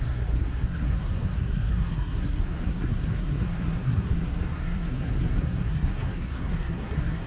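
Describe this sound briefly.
Steady low rumble of road traffic and moving vehicles.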